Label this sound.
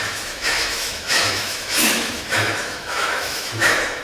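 breathing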